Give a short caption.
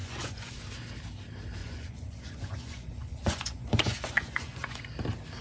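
Cotton quilting fabric being handled and folded on a wooden tabletop: soft brushing and rustling.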